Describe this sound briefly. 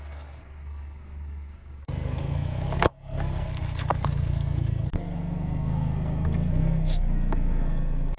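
Car tyre rolling slowly over objects on asphalt and crushing them. Sharp cracks, crunches and scraping come over a low engine rumble, in several short clips that cut abruptly from one to the next.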